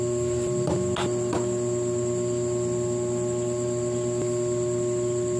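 Three sharp clicks of LEGO plastic pieces being handled, in quick succession about half a second in, over a steady faint hum.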